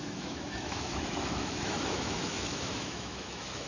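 Ocean surf: a wave breaking and washing in over shallow water, a loud rush that swells about a second in and eases off toward the end.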